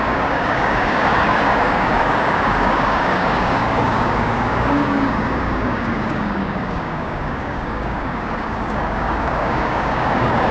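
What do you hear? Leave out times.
Road traffic on a multi-lane city street: a steady wash of tyre and engine noise from passing cars.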